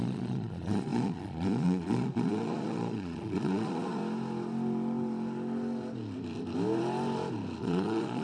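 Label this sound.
truck engine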